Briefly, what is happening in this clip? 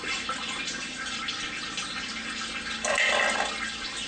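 Metal hand tools clicking and clanking as hose clamps and coolant hoses are worked off a VR6 engine.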